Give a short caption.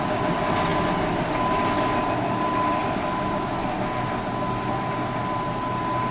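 Short-cut pasta production line machinery running.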